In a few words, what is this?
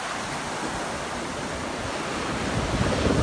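ocean surf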